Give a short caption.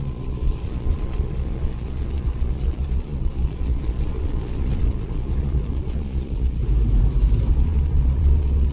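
Low, steady rumble of engine and tyre noise inside the cabin of a Toyota MR2 (SW20) driving on a rain-soaked road, growing gradually louder.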